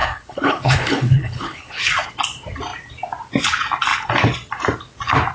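Wet chewing and lip smacking of people eating fried chicken and bell peppers, in irregular short bursts.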